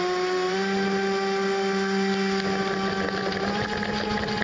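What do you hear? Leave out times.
FPV Raptor model plane's brushless electric motor and pusher propeller throttling up for takeoff, heard from on board.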